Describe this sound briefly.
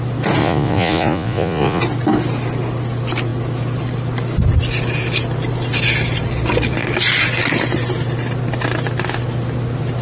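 Paper being handled: a stiff instruction card and a small printed user manual crackle and rustle in the hands as the booklet is opened and its pages are leafed through.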